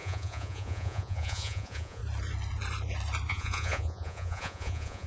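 A trading-card pack wrapper being ripped open and crinkled, a run of short crackles and tearing sounds, over a steady low hum.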